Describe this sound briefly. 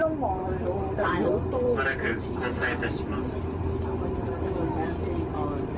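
Steady low hum of a moving aerial ropeway cabin, with a few faint steady tones running through it. Passengers' voices come in briefly now and then.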